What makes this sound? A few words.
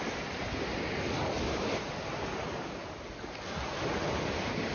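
sea waves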